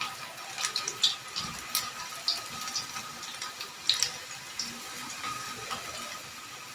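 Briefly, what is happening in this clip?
Pakodas deep-frying in hot oil in a pan.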